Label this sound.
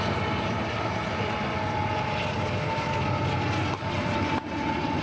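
diesel locomotive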